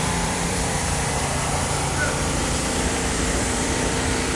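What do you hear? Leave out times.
Steady city street traffic noise: the hum of idling and passing motor vehicles, with engine drone held on long steady tones.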